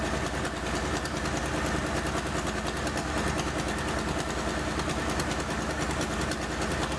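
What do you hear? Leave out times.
Worn Chevy small-block V8 in a Farmall tractor idling steadily; its builder jokingly calls it a seven-cylinder.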